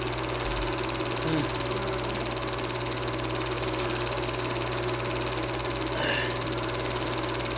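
Super 8 film projector running: a steady mechanical whir with a constant low hum.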